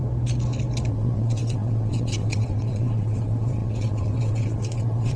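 Steel pick tool scraping and clicking against the coil spring and pawl inside the head of a Proto 5449-14BL spud ratchet, a scatter of small, sharp metallic clicks. A steady low hum lies under it.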